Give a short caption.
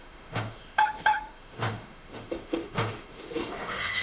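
Clay cooking pots knocking and clinking against each other and the floor as they are handled and stacked, about a dozen irregular knocks.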